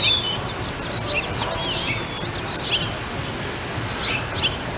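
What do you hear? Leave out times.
Small birds chirping repeatedly over a steady low background hum.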